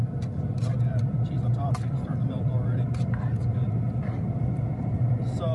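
A plastic spoon stirring thick potato-and-cheese soup in a cast iron Dutch oven, with a few soft knocks against the pot, over a steady low hum.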